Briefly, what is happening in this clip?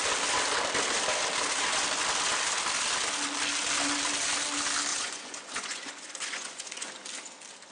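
Twin-shaft shredder's steel cutters crushing and tearing objects.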